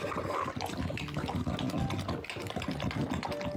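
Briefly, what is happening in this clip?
Two pit bull dogs eating from glass bowls: wet chewing, licking and slurping, with many irregular clicks.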